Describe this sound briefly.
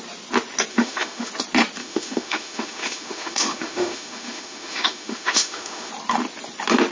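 Grey clay lumps being bitten and chewed.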